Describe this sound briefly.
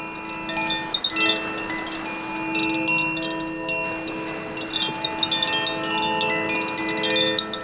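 Koshi 'Air' wind chime tinkling in clusters of quick strikes, each tuned note ringing on.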